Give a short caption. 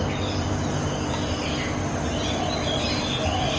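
Many birds chirping in short, scattered calls over a steady, high-pitched insect drone.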